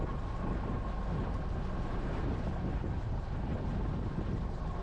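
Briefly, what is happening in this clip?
A boat under way: wind buffeting the microphone over a steady engine hum and water rushing past the hull.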